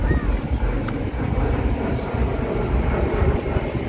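Wind buffeting the microphone as a loud, uneven low rumble over open-air ambience, with a couple of short bird chirps at the very start.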